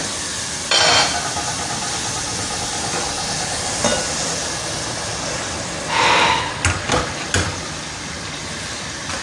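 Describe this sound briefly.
Pot lids and metal utensils clanking against aluminium and steel pots, with a few loud knocks.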